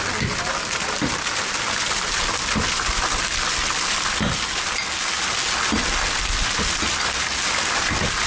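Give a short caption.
Waterfall water splashing steadily over rock.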